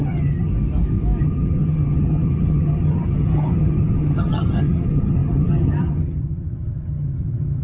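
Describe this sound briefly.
Airliner cabin noise: a steady low rumble of engines and airflow inside the cabin.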